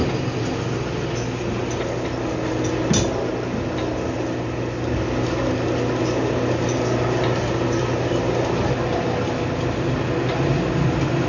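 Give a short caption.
Metal knocks and clanks as a hydraulic cylinder is worked on and handled.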